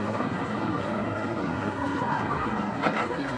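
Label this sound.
truck engine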